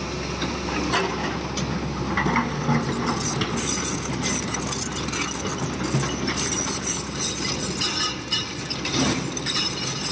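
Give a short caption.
Excavator loading rock into a tipper truck: the diesel engine runs steadily under a continuous clatter of stones and metal, with many sharp knocks and clinks.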